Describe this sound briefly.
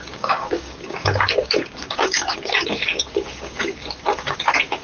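Close-miked chewing of tteokbokki and fried snacks in sticky red sauce: irregular wet smacks and clicks of mouths eating.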